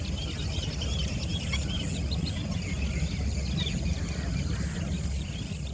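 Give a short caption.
Natural ambience of many small birds chirping and insects calling, over a low steady hum.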